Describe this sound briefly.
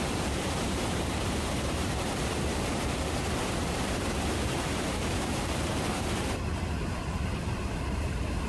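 Niagara Falls' water roaring up close, a loud, steady rush of noise.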